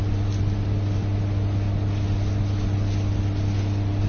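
A steady low machine hum, like a running motor or engine, holding an even pitch, with a few faint clicks of small metal parts being handled.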